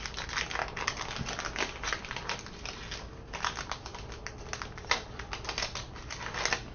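Trading cards and their plastic packaging or sleeves being handled: a run of light crinkles and small clicks that thin out near the end.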